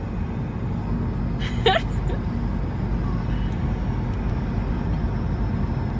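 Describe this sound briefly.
Steady road and engine rumble inside the cabin of a moving car.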